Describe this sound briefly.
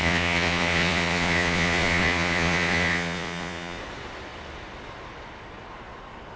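Shinkansen bullet train passing through the station at speed without stopping: a loud rush of air and wheels with a steady high whine.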